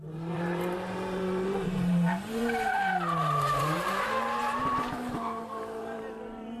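Rally car engine under load, cutting in abruptly. Its pitch falls to a low point about halfway through, then rises and holds steady, with tyre noise throughout.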